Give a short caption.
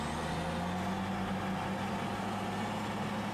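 Cat D6R bulldozer's diesel engine heard from inside the cab, running steadily.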